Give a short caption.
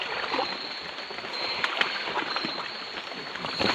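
Footsteps and bodies brushing through forest undergrowth at night: scattered small rustles and twig snaps over a steady hiss of night forest ambience, with a thin, steady high tone running through it.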